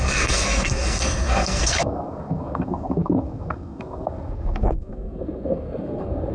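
Action camera on a crab-snare pole picking up water and wind noise in a tidepool crevice. About one and a half seconds in, the sound turns suddenly muffled as the camera is underwater, with dull knocks of the pole against rock, the loudest about four and a half seconds in.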